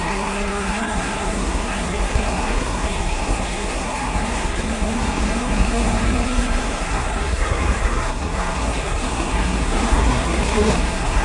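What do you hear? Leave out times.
Spec MX-5 race car's four-cylinder engine at full throttle, heard from inside the cockpit over road and wind noise. The engine note climbs steadily as speed builds.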